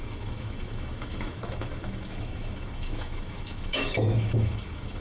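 Raisins tipped into a kadai of thick simmering chutney, making a brief clatter with a dull thud about four seconds in, over a low steady hum.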